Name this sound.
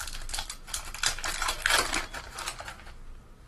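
card pack wrapper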